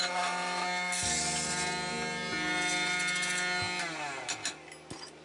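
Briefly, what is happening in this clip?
Electric coffee grinder grinding beans.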